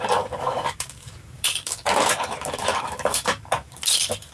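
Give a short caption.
Plastic toy food and toy kitchen utensils handled by hand: many small clicks and clacks as pieces knock together and are set into a plastic basket, with stretches of scraping and rustling as a plastic toy knife is worked against the toy fruit on a wooden cutting board.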